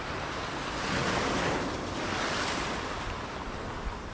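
Surf breaking and washing up onto a rocky shore: a wave swells to its loudest about a second in and fades again after about three seconds.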